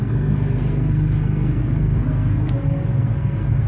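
A steady low rumble, like a running machine or background engine noise, continuing without a break.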